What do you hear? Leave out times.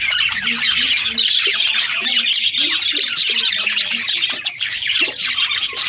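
A flock of budgerigars chattering and warbling without a break, a dense mix of fast high chirps from many birds at once.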